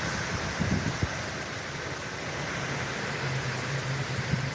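Hurricane wind and rain: a steady rushing noise with low thumps from gusts striking the microphone about a second in. A low steady hum sits beneath it later on.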